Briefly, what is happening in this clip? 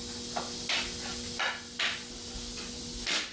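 Hockey stick blade striking tennis balls and the hard floor during hard shots: a series of sharp clacks, about seven or eight, irregularly spaced.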